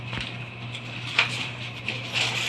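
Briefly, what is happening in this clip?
Handling noise from a camera carried low while walking: irregular soft taps and rustles over a steady low hum.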